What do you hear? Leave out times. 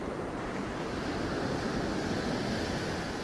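Ocean surf breaking on a sandy beach.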